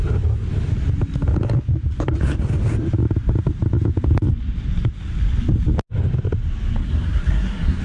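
Loud low rumble of microphone handling and wind noise from a handheld camera being carried along, with scattered clicks. The sound cuts out for an instant past the middle.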